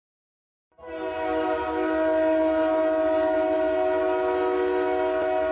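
Wichita Thunder ice hockey goal horn sounding one long, steady blast of several tones held together, starting about a second in.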